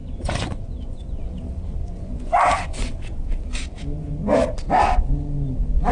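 A dog giving a few short, separate barks, the loudest about halfway through.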